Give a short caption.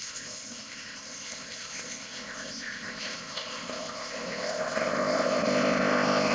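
A propeller aircraft passing over.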